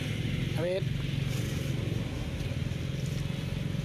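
A short voice-like sound rising in pitch about a second in, then a faint steady low hum.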